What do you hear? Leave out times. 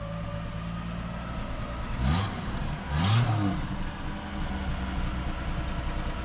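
A glove box door clicks shut.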